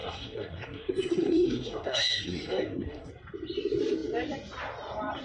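Domestic fancy pigeons cooing, with two longer low coos, one about a second in and another about three and a half seconds in, and shorter higher calls between them.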